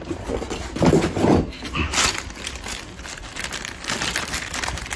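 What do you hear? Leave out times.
Handling noises from unpacking a steel monitor stand.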